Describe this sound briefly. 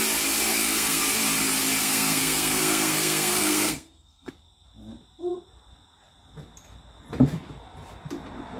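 Power drill running in three long bursts.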